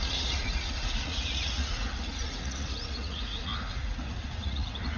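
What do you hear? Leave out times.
Steam train pulling away into the distance, heard as a steady low rumble of running noise that thins out as it recedes.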